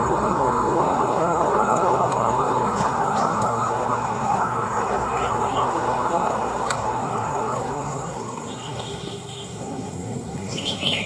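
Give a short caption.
Red-whiskered bulbuls giving short chirping calls in scattered bursts.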